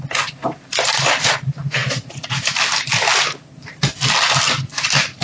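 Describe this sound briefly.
Cardboard trading-card hobby box being torn open and handled, with foil card packs crinkling as they are lifted out: an irregular run of short tearing and crinkling noises.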